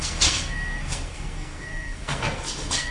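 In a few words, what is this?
car chime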